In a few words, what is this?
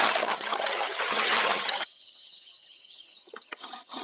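water splashing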